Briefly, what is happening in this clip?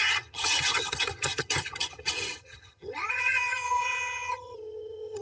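A series of drawn-out, cat-like yowls, one after another with short gaps, each gliding up and down in pitch.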